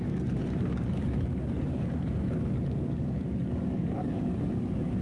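Several motorcycle engines running together at low speed, a steady, loud, low rumble as a group of cruiser and sport bikes rolls past and idles.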